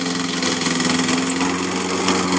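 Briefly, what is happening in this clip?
Petrol walk-behind lawn mower engine running steadily as it is pushed across the grass.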